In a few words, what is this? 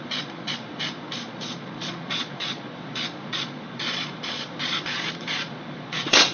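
spray can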